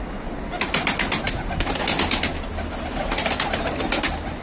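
Young domestic pigeons' wings clattering as they take off from the parapet: two quick flurries of sharp wing claps, the first about a second in and the second past the three-second mark.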